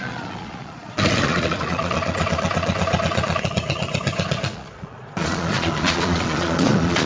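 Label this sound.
car engine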